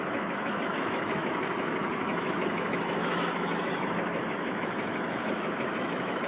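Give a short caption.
Steady, even vehicle noise with no distinct events and no alarm tones.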